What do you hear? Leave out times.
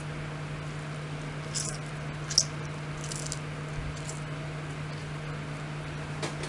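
Lime wedges squeezed by hand over a stone mortar of chilli paste: a handful of short wet squishes and clicks.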